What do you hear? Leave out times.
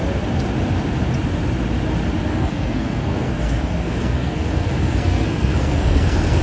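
Street traffic.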